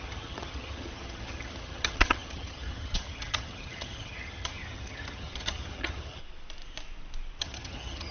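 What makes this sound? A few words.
clicks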